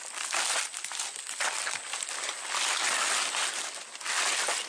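Dry leaves, twigs and bushes rustling and crackling in several irregular bursts as someone pushes through dense undergrowth.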